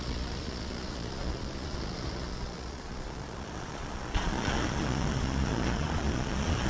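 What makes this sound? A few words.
ocean waves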